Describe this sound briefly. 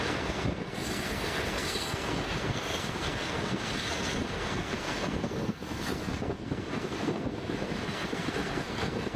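Loaded gravel hopper cars of a freight train rolling past close by: steel wheels running steadily on the rails, with a clatter of wheels over rail joints and brief high wheel squeals now and then.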